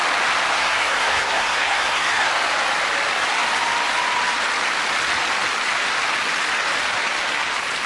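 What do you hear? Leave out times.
Theatre audience applauding steadily.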